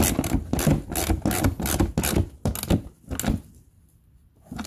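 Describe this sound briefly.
Ratchet wrench clicking in rapid runs, driving the 10 mm bolts that fasten a fog light into a plastic front bumper.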